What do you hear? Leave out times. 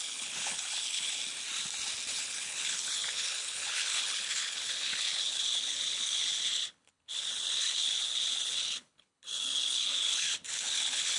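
Furby toy's internal motor and gears running, a steady mechanical whirring and clicking over hiss from a toy the owner thinks is glitching.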